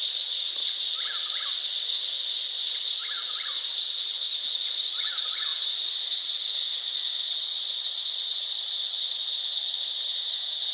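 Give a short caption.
Steady high-pitched insect chorus.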